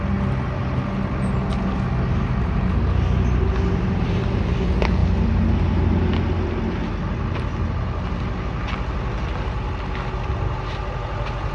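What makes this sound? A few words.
diesel truck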